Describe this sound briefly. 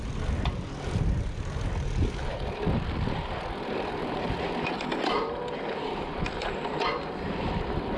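Road bike rolling on asphalt, with steady wind and tyre noise on the rider's action camera.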